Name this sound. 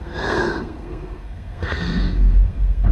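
breathing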